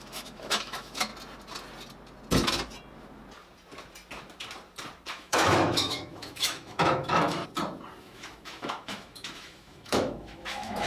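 A string of irregular knocks and clunks of objects being handled, the loudest about two and a half and five and a half seconds in.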